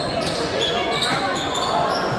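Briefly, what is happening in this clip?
Indoor basketball game: a ball bouncing on a hardwood gym floor among players' and spectators' voices, all echoing in a large gymnasium.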